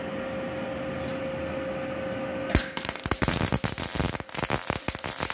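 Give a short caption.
A steady hum with one constant tone.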